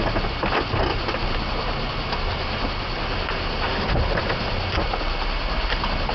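Steady low hum inside a stopped vehicle's cabin, with scattered light clicks and knocks, a cluster about half a second in and a few more later.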